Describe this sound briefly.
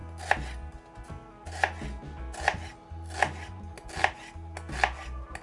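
Chef's knife chopping an onion on a bamboo cutting board, each stroke ending in a crisp knock of the blade on the wood.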